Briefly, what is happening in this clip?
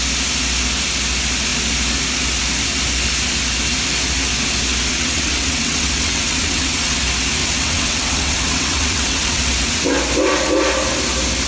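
Steady hiss with a low hum under it.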